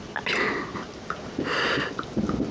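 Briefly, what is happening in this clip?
Jack Russell terrier licking and snuffling ice cream with its head inside a paper carton: quiet wet mouth sounds and sniffs with scattered small clicks and knocks of the carton.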